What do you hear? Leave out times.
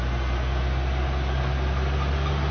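Hoa Mai truck's diesel engine running as it crawls down a steep dirt track, growing a little louder as it comes closer.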